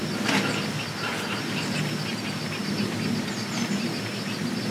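Small birds chirping faintly now and then over a steady low hum and a faint high steady tone.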